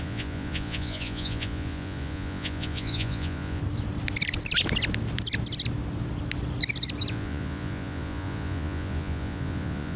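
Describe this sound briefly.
Fledgling American robins squabbling: about six short bursts of high, rapid chattering calls with scattered single sharp ticks between them.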